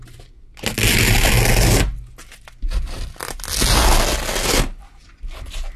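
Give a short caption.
Velcro strips and discs being peeled off a backing one at a time.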